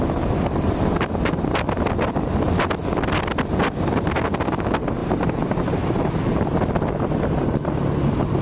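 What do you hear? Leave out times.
Wind rushing over the microphone on a moving motorcycle.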